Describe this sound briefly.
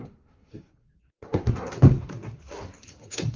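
Two cats wrestling on a wooden floor: a few faint soft sounds.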